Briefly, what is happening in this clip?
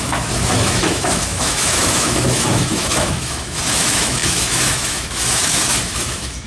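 Rustling and handling noises of merchandise being moved about on a tabletop, with a few sharp knocks.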